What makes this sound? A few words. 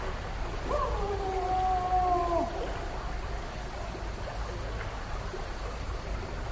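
animal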